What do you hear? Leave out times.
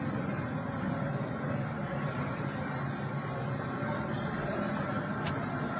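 Steady background room noise of a large hall.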